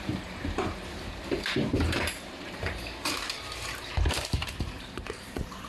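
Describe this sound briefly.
Kitchen items clattering and knocking as they are picked up and moved about.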